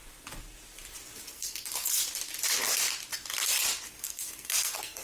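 Foil wrapper of an Upper Deck hockey card pack crinkling as it is pulled open by hand, in four or so separate rustles over a few seconds.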